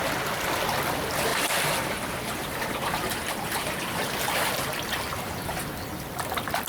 Imowzod, Koto island - Tide
Hiding in the rock cave, Sound of the waves
Zoom H2n MS +XY